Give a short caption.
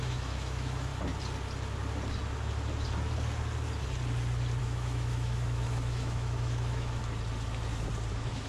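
Jeep Cherokee engine running at low speed while towing a log arch loaded with a heavy oak log, its low drone stepping up and down with the throttle.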